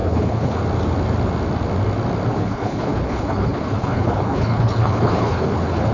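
A steady low engine rumble that holds even throughout.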